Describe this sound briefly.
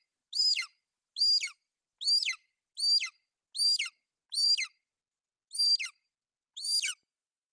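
Golden eagle calling: a long series of about twenty high, thin whistled calls, each sliding steeply down in pitch.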